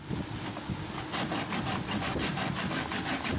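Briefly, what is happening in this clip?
A hand-held saw blade cutting into the willow at the shoulder of a cricket bat in quick back-and-forth strokes, cutting out the broken handle stub. The strokes stop briefly a few times.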